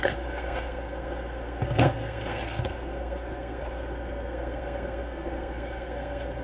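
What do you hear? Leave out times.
Sparse small handling sounds of paper-crafting with foam tape and scissors: occasional light clicks and rustles.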